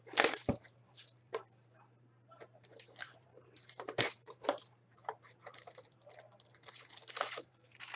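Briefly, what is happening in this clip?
A sealed box of hockey trading cards being unwrapped and opened by hand: plastic shrink-wrap tearing and crinkling, with a run of sharp cracks and taps from the cardboard box.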